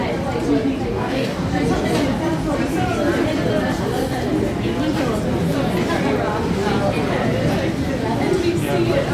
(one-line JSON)
{"title": "Montreal: Berri-UQAM bus terminal - Berri-UQAM bus terminal", "date": "2009-02-22 06:00:00", "description": "equipment used: Zoom H2", "latitude": "45.52", "longitude": "-73.56", "altitude": "27", "timezone": "America/Montreal"}